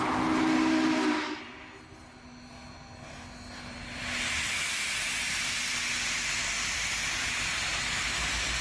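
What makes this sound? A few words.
steam locomotive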